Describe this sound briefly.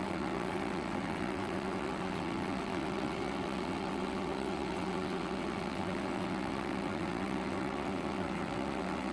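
Heavy diesel engine of a Liebherr crawler crane running steadily under load with a constant drone while counterweight slabs are hoisted on chains.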